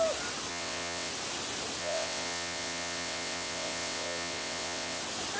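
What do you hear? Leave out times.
Large waterfall pouring onto rocks and into a pool: a loud, steady rush of water.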